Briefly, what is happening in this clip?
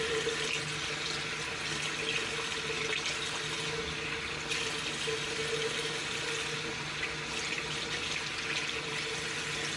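Bathroom sink tap running steadily, its water splashing over makeup brushes as they are rinsed and rubbed on a silicone brush-cleaning mat in the basin.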